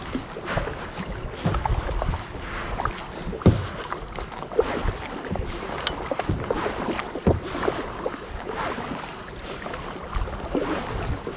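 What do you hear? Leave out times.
Kayak paddling.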